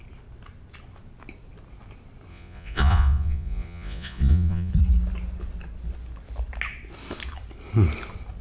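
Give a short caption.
Close-miked mouth sounds of chewing and lip smacking, mostly quiet.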